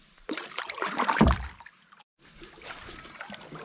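Canoe paddling: water splashing and trickling off the paddle, with a loud low thump about one and a half seconds in. The sound cuts out for a moment just past halfway, then quieter water trickling follows.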